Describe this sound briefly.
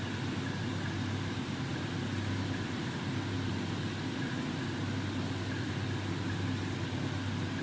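A steady, unchanging low droning hum under an even hiss.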